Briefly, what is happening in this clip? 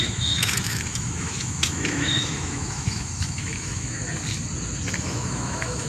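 Steady, high-pitched insect drone from the surrounding trees.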